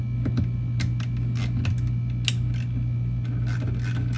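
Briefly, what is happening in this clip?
Nut driver turning the worm screw of a steel hose clamp: small irregular metal clicks and ticks.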